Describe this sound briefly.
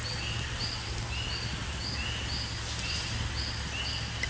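Outdoor ambience: a steady low rumble.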